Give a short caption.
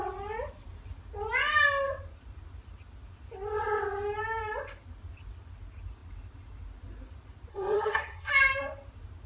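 Ragdoll cat meowing.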